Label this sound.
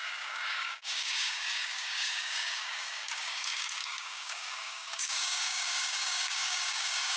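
pickup truck engine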